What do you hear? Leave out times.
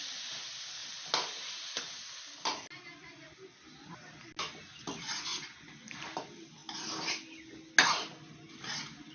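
A metal spoon scrapes and knocks against a metal kadhai as potatoes and mashed green peas are stirred and fried (bhuna) for aloo nimona.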